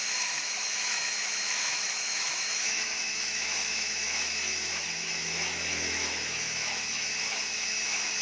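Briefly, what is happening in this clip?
Electric drill running steadily, spinning a blind-rivet pin while a flat file scrapes along it to taper it into a carburettor jet needle.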